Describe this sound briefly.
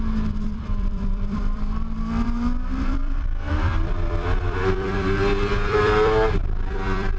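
Suzuki GSX-R750 K2's inline-four engine running at speed under the rider. The revs sag slightly.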